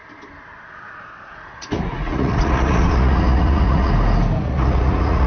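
Diesel engine of a 1996 Stewart & Stevenson M1078 LMTV army truck starting: about one and a half seconds in it turns over and fires, then settles into a steady, deep-toned idle.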